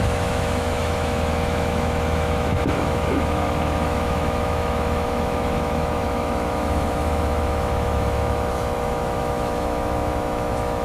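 Tractor working a Buzlusan field sprayer, running at a steady speed: a constant mechanical whine over a low engine hum. A single sharp knock about two and a half seconds in.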